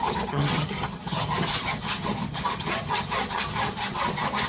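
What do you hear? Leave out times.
Kitchen knife cutting fruit on a wooden cutting board.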